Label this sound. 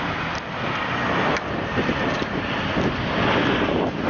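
jet airliner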